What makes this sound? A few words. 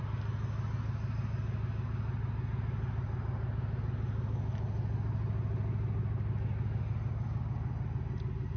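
truck engine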